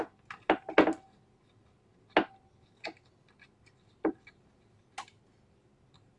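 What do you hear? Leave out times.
Small metal clicks, taps and light rattles of a mounting screw and tool against the 3D printer's Z-axis stepper motor and metal frame as the screw is fitted through the motor damper.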